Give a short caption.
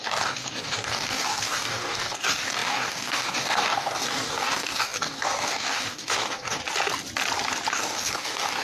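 Hands crumbling soft white lumps into a basin of muddy water: gritty crackling crumbles with water trickling, dribbling and splashing as the bits fall in and the hands work the water.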